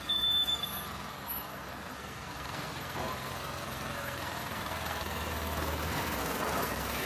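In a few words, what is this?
truck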